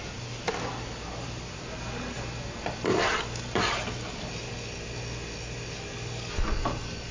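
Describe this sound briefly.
Egg mixture frying with a gentle sizzle on an electric griddle pan, over a steady low hum. Plastic spatulas scrape and knock against the pan and the rolled omelette now and then, the clearest strokes coming in clusters.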